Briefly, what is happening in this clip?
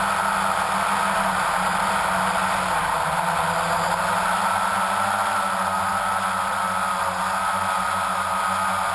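Quadcopter drone's electric motors and propellers whining steadily, heard close through the drone's own onboard camera, the pitch wavering slightly as it flies.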